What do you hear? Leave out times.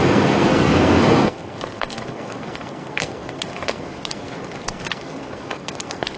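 Campfire burning with a steady rushing hiss and a few sharp crackles.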